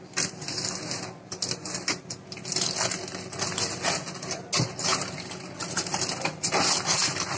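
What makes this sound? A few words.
aluminium foil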